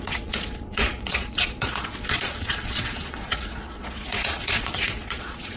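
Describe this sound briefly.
A metal spoon stirring and mashing canned salmon mixture in a glass bowl: quick, irregular clinks and scrapes of the spoon against the glass.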